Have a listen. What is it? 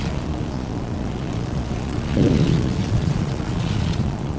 Soundscapes > Nature
A light breeze, the rustle of reeds. The rustle of dry grass
breeze, dry, gras, reeds, rustle, rustling, wind